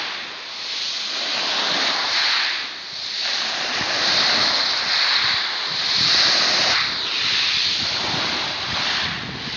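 Small sea waves breaking and washing over a pebble shore, the surf swelling and falling back every two to three seconds. Wind gusts on the microphone add a low, uneven rumble in the second half.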